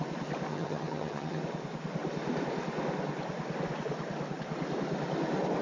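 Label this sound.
waves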